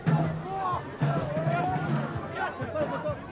Boulevard Roi Albert II, Bruxelles, Belgique - Demonstration of young people for climate justice
Tech Note : Olympus LS5 internal microphones.
Brussel, Belgium, February 2019